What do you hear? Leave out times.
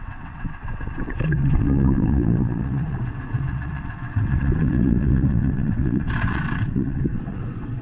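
Underwater sound of a diver hand-pulling milfoil.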